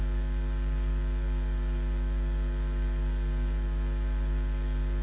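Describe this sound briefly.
Steady electrical mains hum: a low, unchanging drone with a stack of higher overtones, at constant loudness.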